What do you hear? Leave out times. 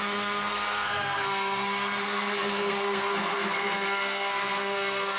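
Electric random orbital sander running against wood, a steady motor hum with sanding noise.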